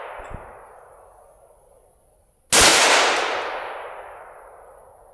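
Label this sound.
rifle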